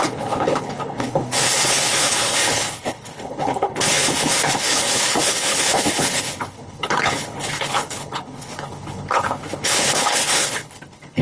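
Thin plastic shopping bag rustling and crinkling in bouts as items are taken out of it by hand, with short quiet gaps between.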